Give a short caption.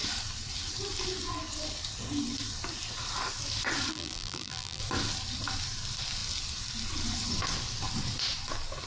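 Diced onion and green bell pepper sizzling in oil in a non-stick kadhai, lightly sautéed to soften them. A spatula stirs and scrapes them, giving irregular sharp taps against the pan.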